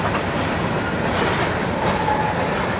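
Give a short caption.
Grain train of covered hopper cars rolling steadily past, its wheels rumbling and clattering on the rails.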